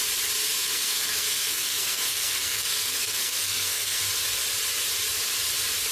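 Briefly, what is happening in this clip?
Oxtails searing in hot olive oil in a pot, a steady sizzle as the meat browns.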